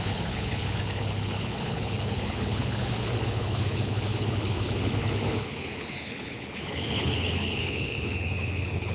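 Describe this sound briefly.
Diesel-electric locomotive No. 4015 running under power as it hauls a passenger train away from the platform: a steady low engine drone with a high whine that rises slowly.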